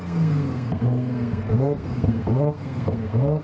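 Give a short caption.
Audi A7's supercharged 3.0-litre V6 through an aftermarket mandrel-bent exhaust with quad oval tips, revved repeatedly while parked. Each throttle blip climbs sharply and falls back toward idle, more than a dozen times. Loud.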